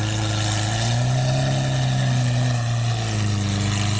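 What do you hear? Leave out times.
Lamborghini Aventador V12 with an IPE exhaust idling, blipped in short revs.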